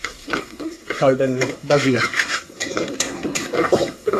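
Metal spoon scraping and clinking against the inside of an aluminium pressure cooker as basmati rice is stirred and fried in hot oil, in irregular strokes with a light sizzle.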